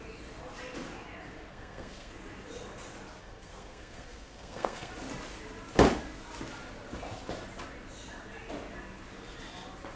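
A single sharp thump about five and a half seconds in, over quiet room noise with a few faint shuffling sounds.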